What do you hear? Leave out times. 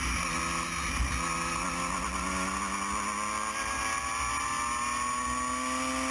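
Open-wheel race car's engine heard onboard at speed, fading in.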